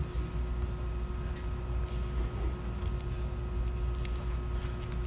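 Steady low machine hum with two constant tones held throughout, like a fan or other running equipment in a workshop, with faint scattered ticks and scratches over it.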